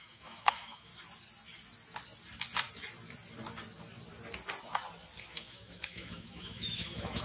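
Forest ambience: a steady high-pitched insect drone with short bird chirps repeating about twice a second, and scattered sharp clicks of leaves and twigs. A low rumble swells near the end.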